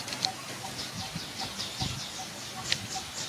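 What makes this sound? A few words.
chirping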